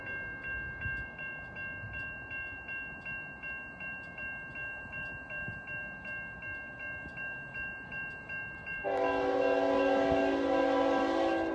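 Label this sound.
train horn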